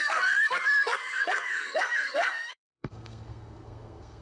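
High-pitched giggling: a quick run of short rising squeals, about two to three a second, that cuts off suddenly. After a brief gap a faint steady low hum follows.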